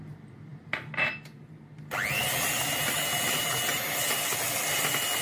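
Electric hand mixer switched on about one and a half seconds in: its motor whine rises quickly to speed, then holds steady as the beaters whirr through wet cake batter. A couple of brief knocks come just before.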